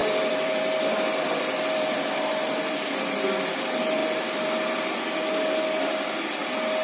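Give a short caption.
Machinery running steadily: a constant whine over an even noise.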